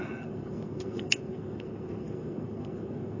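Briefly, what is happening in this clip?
Steady low hum inside a running truck's cabin, with scattered faint clicks and two brief soft rustles.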